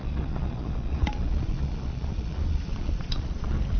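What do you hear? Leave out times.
Wind buffeting the microphone over the steady hiss of a Fire-Maple gas canister stove heating a pot of water.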